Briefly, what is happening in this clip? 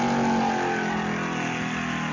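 Chevrolet El Camino SS's V8 held at high revs during a burnout, the rear tyres spinning with a loud hiss of tyre noise over the engine.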